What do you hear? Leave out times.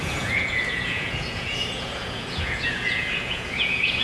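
Birds chirping: many short whistled calls and quick stepped glides, overlapping and repeating throughout.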